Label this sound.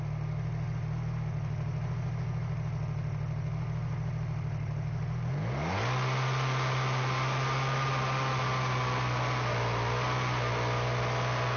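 snowmobile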